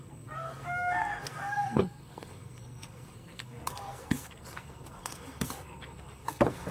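A rooster crowing once, about half a second in, a single drawn-out call of about a second and a half, with a fainter call a few seconds later. Sharp clicks and knocks come throughout, the loudest near the end.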